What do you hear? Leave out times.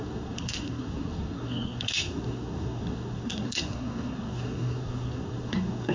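Sharp metallic clicks from the action of a Pietta replica Colt 1851 Navy percussion revolver as its hammer and cylinder are worked by hand, about a dozen clicks at uneven intervals.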